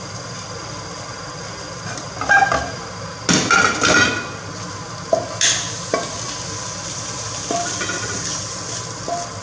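A non-stick frying pan being handled off the heat. It clanks loudly a few times about three seconds in as it is moved off the gas burner. A wooden spatula then scrapes and taps stir-fried baby squid out of it onto a plate, over a faint sizzle from the still-hot pan.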